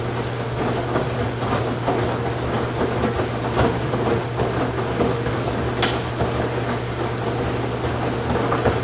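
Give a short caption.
Washing machine running: a steady low motor hum under a continuous rough churning noise from the turning drum, with a couple of short clicks.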